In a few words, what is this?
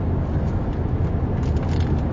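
car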